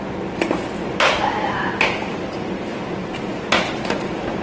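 Metal spoon clicking against a plastic food tub and a wooden cutting board while fried tofu puffs are scooped out: about five sharp clicks at irregular gaps.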